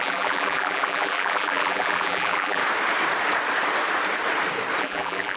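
A live audience applauding, starting suddenly and dying away near the end.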